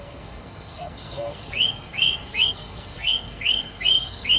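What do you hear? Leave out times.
Songbirds chirping and trilling.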